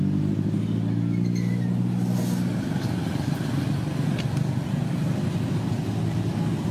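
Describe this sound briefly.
A motor engine running steadily, its pitch shifting up and down a few times as it speeds up and slows.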